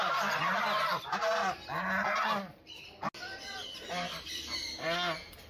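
Domestic geese honking, many calls overlapping at once. After a click about three seconds in, only a few separate honks are left.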